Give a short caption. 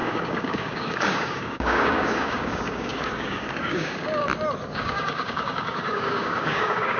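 Indistinct shouting voices over a dense, rough wash of outdoor noise.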